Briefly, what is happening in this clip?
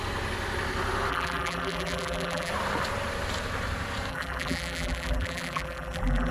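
A Nissan Magnite's three-cylinder petrol engine idling steadily.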